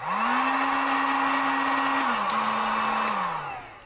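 Electric heat gun switched on with a click, its fan motor spinning up and blowing steadily to shrink heat-shrink tubing over a soldered resistor joint. Its pitch drops a step about two seconds in, then the motor winds down near the end.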